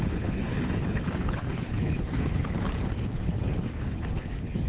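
Heavy, steady wind buffeting on the action camera's microphone as a mountain bike rolls fast down a dirt trail. Small ticks of the bike rattling and the tyres running over loose dirt are scattered through it.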